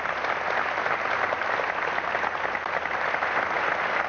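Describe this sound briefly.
Studio audience applauding: dense, even clapping that breaks out at once and keeps up.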